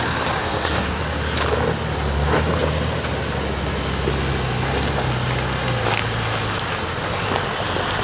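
Off-road 4WD ute's engine running steadily at low revs as it crawls over a rocky track, with tyre noise and a few scattered sharp clicks of stones under the wheels.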